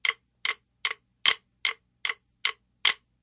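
A steady run of sharp, unpitched clicks or claps, about two and a half a second, with every fourth one louder.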